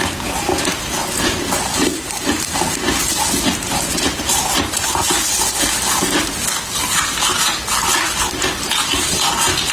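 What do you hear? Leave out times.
Freezer frost crunching and crackling without a break as it is chewed and squeezed into lumps in gloved hands.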